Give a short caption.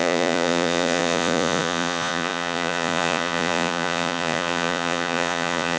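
LS-series V8 running through a freshly built aluminized-steel dual exhaust with an X-pipe.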